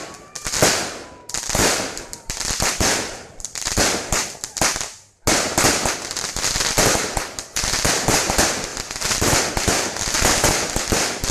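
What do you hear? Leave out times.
A 49-shot fireworks battery (cake) firing: a fast, dense run of bangs and crackles.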